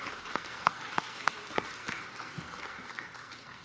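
Audience applauding, with a few single claps standing out, the clapping gradually dying away.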